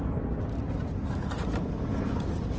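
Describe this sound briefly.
Foil trading-card packs being handled and pushed into their cardboard box, a few short rustles and taps, over a steady low background rumble.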